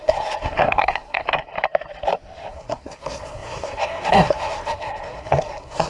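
Rapid clatter of clicks and knocks for about two seconds, then rustling with a few scattered knocks: someone moving about and handling things close to a body-worn camera.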